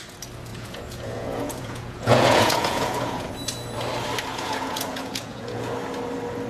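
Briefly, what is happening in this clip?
Restored vintage (about 70-year-old) wiring-harness taping machine running, its motor humming steadily while the spinning tape head wraps tape around the harness.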